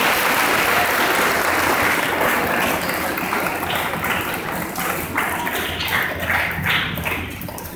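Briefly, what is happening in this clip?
Audience applauding.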